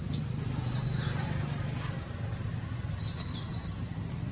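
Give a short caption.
A few short, high bird chirps and brief whistled notes, scattered over a steady low rumble.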